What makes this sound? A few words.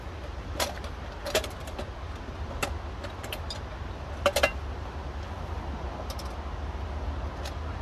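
lantern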